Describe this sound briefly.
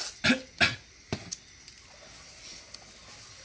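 Several short knocks and clatters of plastic and metal as small two-stroke grass-trimmer engine heads are handled and shifted on the floor.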